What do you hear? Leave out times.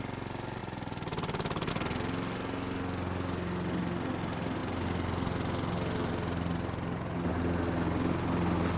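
Honda HRX 537 walk-behind lawn mower running while cutting grass, with a freshly replaced clutch bearing.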